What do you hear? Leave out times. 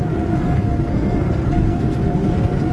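Steady cabin noise of a Boeing 787-9 climbing out, heard from a window seat beside its Rolls-Royce Trent 1000 engine: a dense, even rumble of engine and airflow with a faint whine that drifts slowly in pitch.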